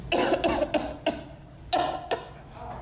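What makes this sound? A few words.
cough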